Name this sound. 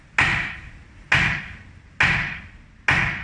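hammer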